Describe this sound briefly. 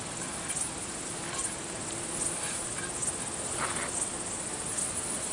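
Insects, crickets or similar, chirping steadily in high-pitched pulses.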